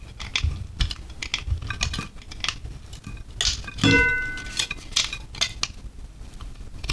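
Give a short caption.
A small serrated knife scraping a wax pillar candle in quick repeated strokes, the wax shavings scratching and crumbling onto a glass plate.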